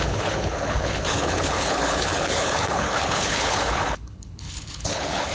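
Handheld kitchen blowtorch flame hissing steadily as it sears the surface of a raw steak. The hiss drops out for about a second near the end, then resumes.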